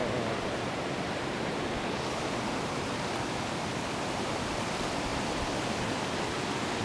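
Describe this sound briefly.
Steady rush of a mountain creek pouring over rocks and small cascades into a pool, an even roar of running water.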